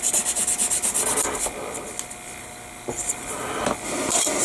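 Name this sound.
sanding stick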